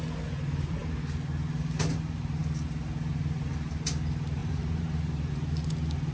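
A semi truck's diesel engine idling steadily, with two faint clicks partway through.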